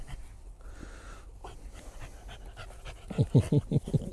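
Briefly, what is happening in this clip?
A pocket-type American Bully puppy panting close by.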